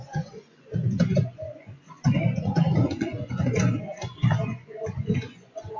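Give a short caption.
Typing on a computer keyboard, in short runs of keystrokes with brief pauses between them.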